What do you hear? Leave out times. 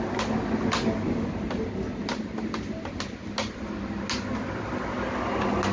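Plastic screen bezel of a Toshiba Satellite C660 laptop being pressed back onto the lid, its clips snapping in with about a dozen sharp, irregular clicks.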